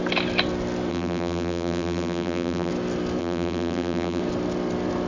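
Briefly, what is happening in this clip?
Steady electrical-sounding hum made of several fixed tones.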